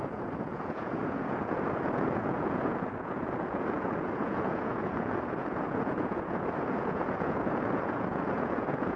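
Steady rush of wind and road noise picked up by a helmet-mounted camera on a motorcycle at cruising speed, with no distinct engine note standing out.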